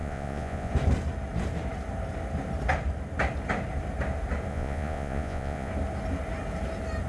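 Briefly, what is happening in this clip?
Running noise inside a rubber-tyred Osaka Metro New Tram 200-series automated guideway train: a steady low rumble, with a few sharp knocks and a faint steady whine that comes and goes.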